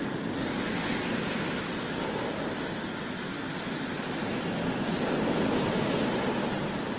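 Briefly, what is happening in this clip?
Sea waves washing on a shore: an even rushing noise that swells and eases in slow surges.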